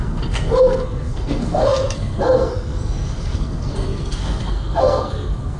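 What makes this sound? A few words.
engine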